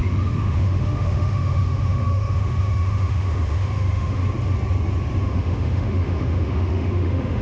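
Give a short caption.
Freight train cars rolling steadily past a grade crossing: a continuous rumble of wheels on rail, heaviest at the bottom.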